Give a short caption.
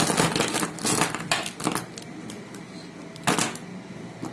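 Clear plastic bag crinkling while small metal DC toy motors clatter against each other and onto a table as they are tipped out and scooped up by hand.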